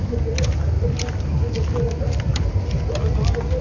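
Outdoor beach ambience: a steady low rumble with faint, indistinct voices and scattered light clicks.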